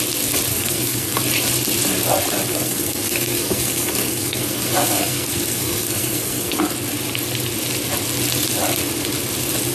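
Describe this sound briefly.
Sliced onions and garlic sizzling in hot oil in a nonstick pan as they are browned, with a wooden spatula stirring and scraping. Now and then the spatula knocks sharply against the pan.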